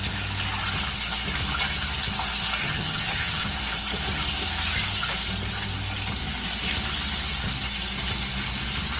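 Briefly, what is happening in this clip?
Chicken drumsticks deep-frying in hot oil: a steady sizzling hiss as the pieces are moved around the pot with metal tongs.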